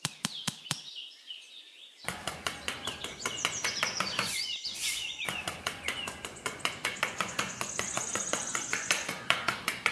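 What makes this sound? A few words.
trowel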